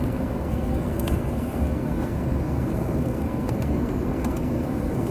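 Steady low rumble inside the cabin of a Boeing 737-800, its CFM56 engines at ground idle while it waits on the apron, with a few faint clicks.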